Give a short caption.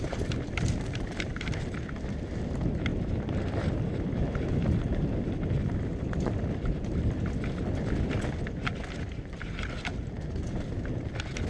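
Wind rushing over a helmet-mounted camera microphone as a mountain bike descends a dirt trail at speed, with tyres rolling over the dirt and frequent clicks and rattles from the bike over bumps and roots.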